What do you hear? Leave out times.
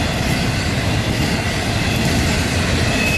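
Double-stack intermodal container cars rolling past: a steady rumble and clatter of steel wheels on the rails, with faint high wheel squeal at times.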